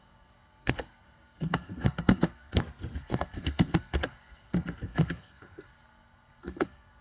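Typing on a computer keyboard: a quick run of key clicks in short bursts, then one last key press about six and a half seconds in, as a short chat message is typed and sent.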